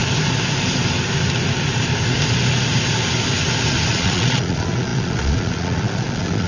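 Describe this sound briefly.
Meat frying in a hot pan on a gas stove: steady sizzling over a low rumble, stepping louder and softer a few times.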